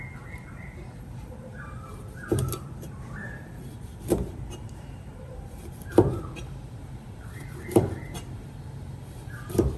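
Cleaver slicing through a raw fish fillet, each stroke ending in a knock on a plastic cutting board: five strokes, a little under two seconds apart.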